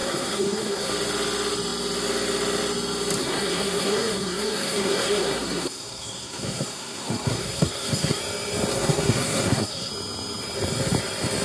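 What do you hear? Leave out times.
A motor-driven wire wheel runs steadily while a rusty cast-iron vise body is pressed against it, scrubbing off rust.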